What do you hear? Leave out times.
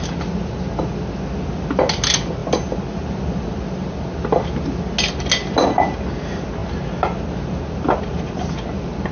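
Irregular metallic clinks and taps of hand tools on the metal parts of a 6-71 supercharger as bolts on the ends of its rotors are tightened, over a steady low hum.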